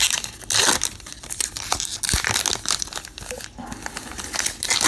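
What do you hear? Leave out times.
A foil trading-card pack wrapper (2018 Upper Deck Goodwin Champions) being crinkled and torn open by hand: irregular crackling and ripping in several bursts.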